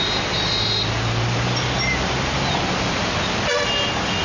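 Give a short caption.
Vehicles driving through fast-flowing floodwater: a steady loud rush of water and traffic.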